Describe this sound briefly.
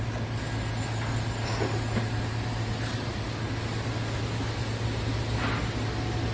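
Steady drone of industrial machinery: a constant low hum under an even rushing noise.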